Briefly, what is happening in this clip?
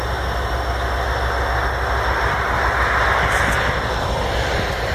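Two diesel locomotives hauling a passenger train up a grade, their engines working under load with a steady, loud low drone that grows as the train comes closer.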